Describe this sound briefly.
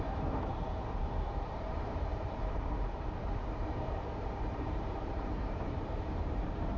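Passenger train running, heard from inside the carriage: a steady, even rolling noise, mostly low in pitch.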